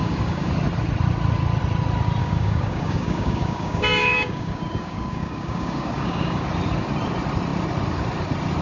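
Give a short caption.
Road noise from riding a two-wheeler through city traffic.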